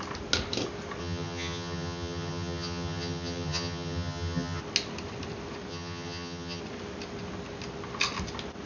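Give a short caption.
Irregular small clicks and snips of hand tools working electrical wire at a receptacle: wire strippers trimming the conductors' over-stripped ends and the wires being handled and bent onto the terminals. A faint steady hum underneath.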